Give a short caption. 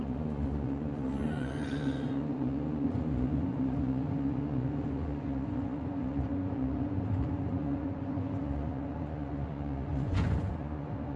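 Steady road and engine noise inside a car's cabin while driving on a freeway, with a low, even hum.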